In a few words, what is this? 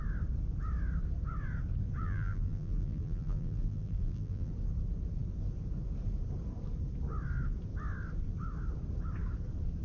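crow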